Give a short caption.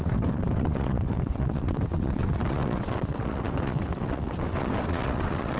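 Steady wind rush on the microphone and road noise from a car driving at speed, pacing Union Pacific 844, a 4-8-4 steam locomotive, running alongside at speed.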